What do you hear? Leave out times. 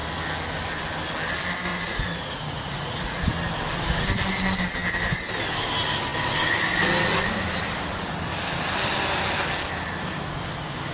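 Small home-built tricopter in flight, its three 2216 900 kV brushless motors spinning 8x4.5 carbon-fibre props: a steady high whine over a lower propeller hum that rises and falls as the throttle changes, swelling louder several times.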